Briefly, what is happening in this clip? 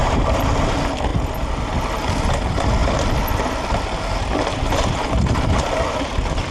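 Mountain bike riding down a dirt singletrack, heard from a helmet-mounted camera: wind rumbling on the microphone and tyre noise on the dirt, with scattered knocks from the bike over bumps.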